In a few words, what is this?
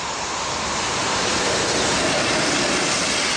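freight train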